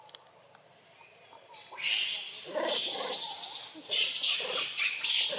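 Macaque calls: a run of short, harsh, noisy calls that start about one and a half seconds in and repeat every half second or so.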